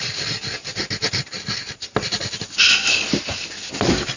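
Crayon scribbling back and forth on paper while colouring in, a steady rapid scratching with a few sharp taps of the crayon on the page.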